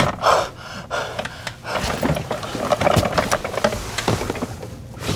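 A man panting and gasping in fright, with scattered small clicks and knocks of movement.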